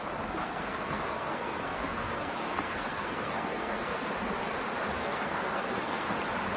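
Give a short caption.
Running water.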